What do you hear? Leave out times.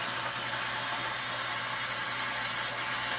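CNC plasma table cutting rusty steel plate: the plasma torch's steady, loud hiss of air and arc.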